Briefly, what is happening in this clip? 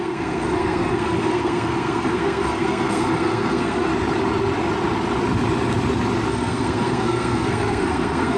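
Scania P280 fire engine's diesel engine running steadily as the appliance pulls slowly away and comes closer.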